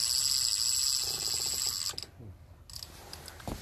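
Spinning fishing reel being cranked, a fast whirring and ratchet-like clicking for about two seconds that then stops.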